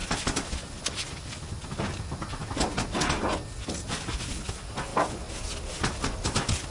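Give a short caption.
Roofing work on a shingle and membrane roof: irregular sharp knocks and clicks of tools and material, some single and some in quick clusters, over a steady outdoor background.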